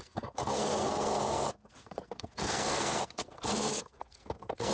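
Cordless electric ratchet running in stop-start bursts of about a second each, backing out 10 mm bolts from a plastic underbody shield.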